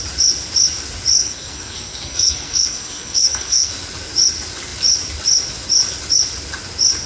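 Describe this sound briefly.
A cricket chirping.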